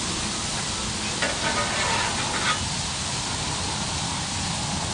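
Whiting and salmon sizzling on a hot propane flat-top griddle, a steady hiss, with the low rumble of highway traffic underneath.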